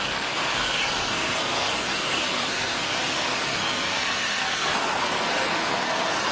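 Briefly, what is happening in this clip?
Poultry processing line machinery running with a steady hiss.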